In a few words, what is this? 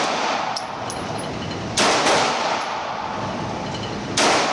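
pistol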